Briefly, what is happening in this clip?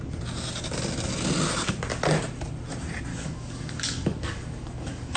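Cardboard shipping box being opened by hand: scraping and rustling of cardboard flaps and tape.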